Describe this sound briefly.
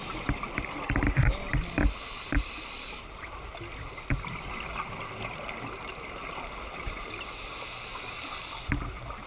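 Underwater sound of scuba breathing.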